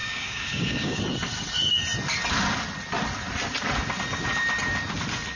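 A truck running, with a steady high whine, a brief squeal about one and a half seconds in, then a run of sharp knocks and rattling clatter.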